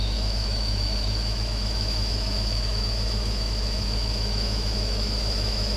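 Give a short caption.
Heavy truck's diesel engine running steadily under load as it climbs a steep gravel road.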